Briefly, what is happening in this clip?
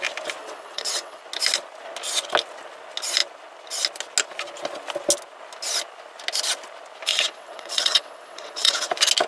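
Screws being driven into a dresser's drawer panel with a screwdriver: short, irregular scratchy strokes and clicks, sometimes several in quick succession.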